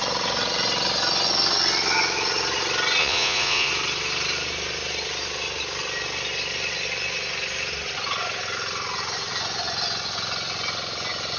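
Diesel engine of an 8.8 hp power weeder running steadily under load as its rotary tines till the soil.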